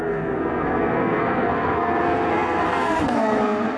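KTM X-Bow's engine pulling hard, its pitch climbing, then a sharp pop about three seconds in as the car passes close and the pitch drops abruptly, the sound fading after.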